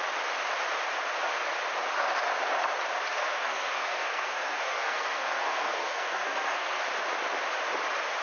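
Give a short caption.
Flash-flood torrent of muddy water rushing and churning, a steady, unbroken water noise.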